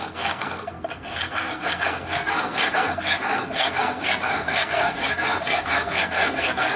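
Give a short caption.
A 6 mm round chainsaw file rasping back and forth in quick, even strokes across a tooth of a pressed-steel Arbortech Pro 4 woodcarver blade, sharpening it the way a chainsaw tooth is sharpened.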